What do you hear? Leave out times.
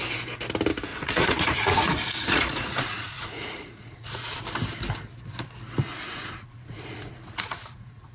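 Colouring-book pages being turned and handled.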